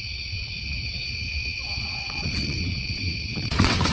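A faint steady high-pitched drone with low rumble, then, about three and a half seconds in, louder irregular tapping and pattering of acorns falling onto the tent's nylon roof.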